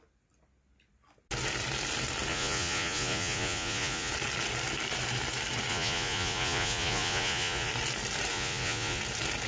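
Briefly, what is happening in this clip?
Food frying in a pan.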